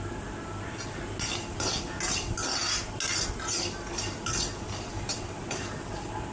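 Metal spatula scraping and stirring soaked peanuts that are being roasted in a steel wok until they colour. A run of quick scrapes with the nuts rattling, about two a second, starts about two seconds in and stops near six seconds.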